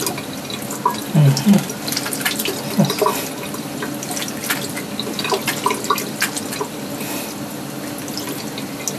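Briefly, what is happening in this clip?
Thin stream from a bathroom sink tap splashing onto cupped wet hands and a bathing lovebird, with many scattered small drips and splashes.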